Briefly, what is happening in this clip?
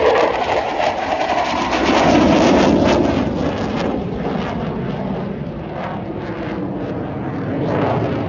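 Saab JAS 39 Gripen fighter jet's single engine roaring in a low display pass.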